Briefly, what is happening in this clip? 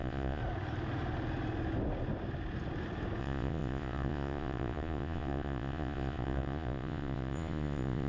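Steady low rumble of a vehicle's engine and tyres driving slowly along a street.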